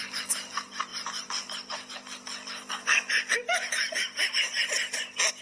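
Laughter in quick repeated bursts, over a steady low hum.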